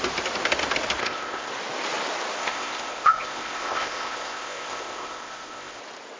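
Ocean surf washing, fading out slowly toward the end, with one brief high chirp about three seconds in.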